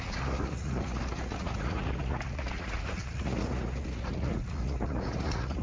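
Wind buffeting the microphone of a mountain bike descending a trail at speed, with the tyres rolling over dirt and the bike rattling over rough ground in irregular knocks.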